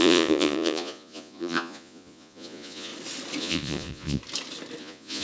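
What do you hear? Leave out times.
Sliced bitter gourd being mixed with salt in a large stainless-steel bowl, the bowl tossed by its rim.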